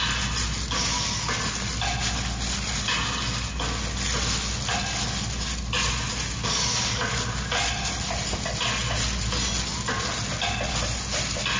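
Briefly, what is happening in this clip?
Gloved hands squishing and turning pieces of meat in a bowl of wet marinade: irregular wet squelching with the crinkle of disposable plastic gloves, over a low steady hum.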